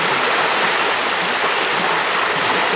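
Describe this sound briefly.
Shallow stream rushing steadily over rocks and small rapids.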